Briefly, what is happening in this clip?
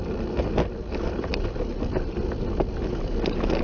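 Recumbent trike rolling along a paved bike path: a steady rumble of tyres and rushing air on the camera microphone, with scattered clicks and rattles from the trike.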